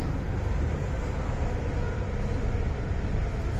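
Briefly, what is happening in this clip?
Interior of an old MTR Island Line M-Train (Metro-Cammell EMU) running between stations: a steady, loud rumble of wheels on rail and traction equipment.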